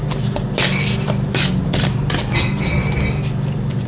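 A deck of tarot cards being shuffled by hand: a string of irregular soft slaps and flicks of card on card, the sharpest a little over half a second in, over a steady low hum.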